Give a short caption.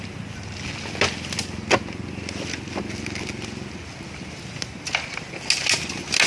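A hoe chopping into forest soil, roots and leaf litter to dig a planting hole.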